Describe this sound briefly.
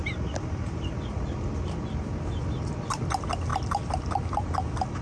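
Domestic fowl calling.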